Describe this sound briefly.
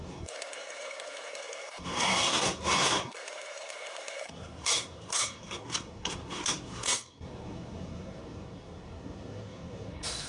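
Mallet blows on sheet steel clamped in a bench vise, in two quick runs of about eight even strikes each, bending the plate. Later come scattered short metalworking noises: brief scraping bursts and knocks.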